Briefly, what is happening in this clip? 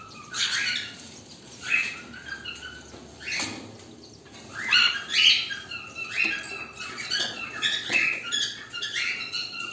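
Cockatiels calling in a cage.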